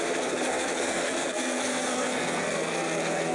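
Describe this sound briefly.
An engine running steadily.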